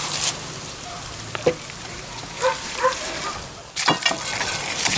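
Roasted whole lamb being torn apart by hand and set on a ceramic plate: a few sharp knocks and clicks, the loudest about four seconds in and another a second later. Two short pitched calls sound about three seconds in.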